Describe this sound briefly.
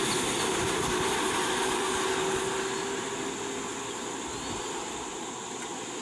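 Box lorries driving past and away along a road, their engine and tyre noise fading steadily.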